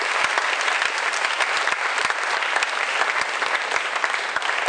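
An audience applauding steadily, a dense patter of many hands clapping at once in a hall.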